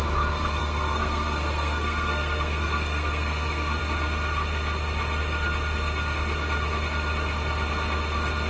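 John Deere 1025R compact tractor's three-cylinder Yanmar diesel running steadily under load, with its 54-inch front snow blower engaged. A constant low drone with no change in pitch.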